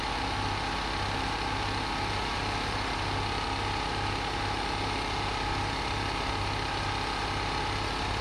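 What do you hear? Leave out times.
An engine idling steadily with a regular low throb.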